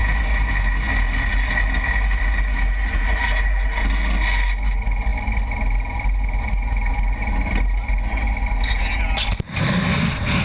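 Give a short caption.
Polaris RZR-S side-by-side running along a dirt track, a steady, loud engine drone mixed with wind and road noise.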